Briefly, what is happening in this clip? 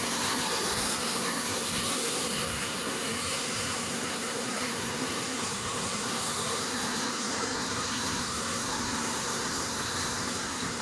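Bosch electric paint sprayer running steadily while spraying: a continuous hiss of air and paint over a steady motor hum, with no change in speed.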